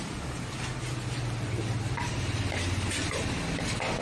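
Spoon scraping and tapping against a plastic bowl as meat masala is spooned onto a parotta, a run of sharp clicks starting about two seconds in. A steady low hum runs underneath.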